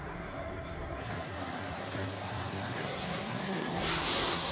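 Olympia ice resurfacer running as it drives past close by, a steady mechanical hum that grows louder as it nears, with a hiss coming in about a second in.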